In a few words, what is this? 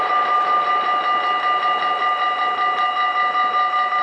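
crossing bell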